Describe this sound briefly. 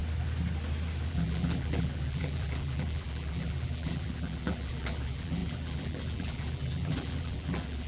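Remote-controlled toy excavator's electric motors and gears whirring as it swings and digs in sand, with a steady low hum, scattered small clicks and scrapes, and short high whines that come and go.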